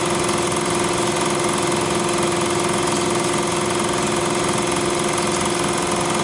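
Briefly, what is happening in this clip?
Film projector running.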